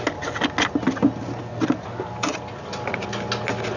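Irregular light clicks and taps, several a second, of hands handling the plastic brake master cylinder reservoir and its cap.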